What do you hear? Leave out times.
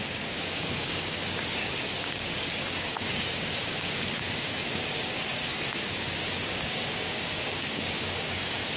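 Torrential rain pouring down in a steady, dense hiss that does not let up.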